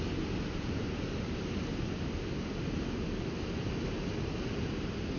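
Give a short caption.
Whitewater river rapids rushing close by: a loud, deep, steady rush of churning water that does not let up.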